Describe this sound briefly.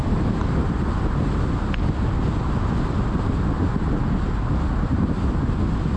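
Steady road and wind noise from a car driving along, a heavy low rumble with wind on the microphone.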